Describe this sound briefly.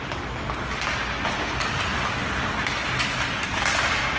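Ice hockey play: skates scraping on the ice.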